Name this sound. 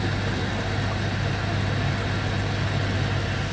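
washing machine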